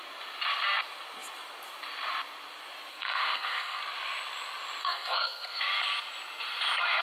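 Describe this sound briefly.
Spirit box sweeping through radio stations.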